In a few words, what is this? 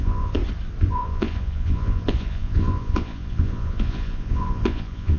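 footsteps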